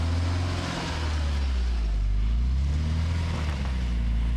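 UAZ Patriot SUV's engine pulling under load up a slippery wet clay rise, its note sagging about a second in and again near the end before climbing back, with the tyres churning through the mud.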